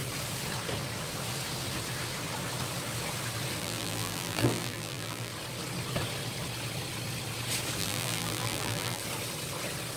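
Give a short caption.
Tap water running from a spray faucet and splashing onto a red sea bream, with about eight scattered sharp knocks from handling and cutting the fish.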